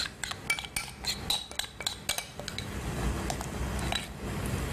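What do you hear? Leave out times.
A metal spoon clinking against the rim of a granite-coated karahi as lentil batter is scraped off into hot oil.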